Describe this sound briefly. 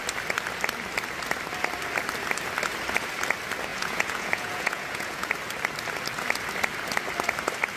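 Audience applauding: a dense, even stream of hand claps that holds steady throughout.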